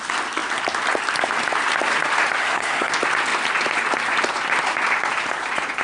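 Audience applauding, a dense spread of many hands clapping that swells over the first second, holds, and thins out near the end.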